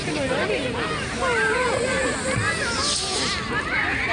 Hofstade Strand, Tervuursesteenweg, Zemst, Belgium - Beach ambience
Sunny afternoon, children playing.
Binaural recording, listen with headphones.